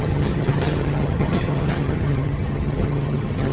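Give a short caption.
Train running on the rails: a steady low rumble with a few sharp clacks of the wheels over rail joints.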